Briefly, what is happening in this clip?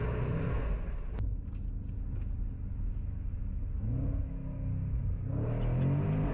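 Jaguar F-Pace SVR's supercharged 5.0-litre V8 running and revving while driven, its pitch rising and falling through the gears.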